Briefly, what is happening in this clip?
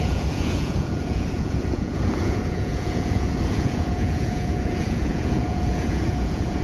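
Wind buffeting the microphone on the open deck of a car ferry under way, over a steady low rush of the ship's engines and the water, with a constant hum.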